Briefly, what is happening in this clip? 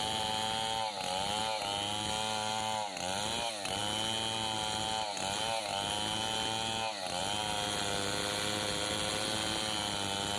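Stihl MS 070 large two-stroke chainsaw ripping lengthwise through a gmelina log.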